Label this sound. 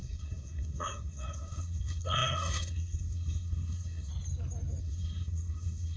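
cat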